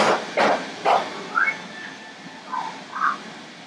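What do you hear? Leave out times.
A woman's wordless throat and mouth sounds as she downs a blueberry-ginger wellness shot and reacts to its taste.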